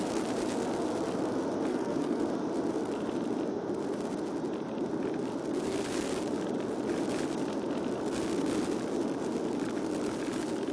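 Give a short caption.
Steady rushing wind noise from air streaming past an RC plane's onboard microphone as it glides with the motor off, with scattered brief crackles.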